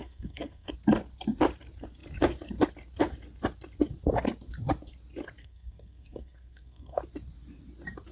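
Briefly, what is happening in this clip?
A person chewing and crunching food.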